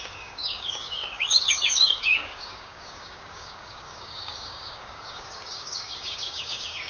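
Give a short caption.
Songbirds singing in a garden: repeated phrases of fast chirps and trills, several overlapping, over a faint steady background hiss.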